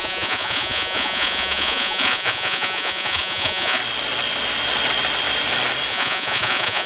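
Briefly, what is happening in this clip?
Corded WORX electric chainsaw running and cutting into a block of cottonwood, a steady motor tone under a high whine.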